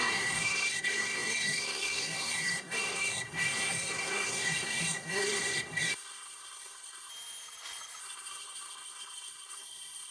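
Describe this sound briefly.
CAMaster 508 ATC CNC router spindle running and its bit routing plywood under a brush dust shoe. There are three cutting passes with a high-pitched whine and rasp over steady machine and dust-extraction noise.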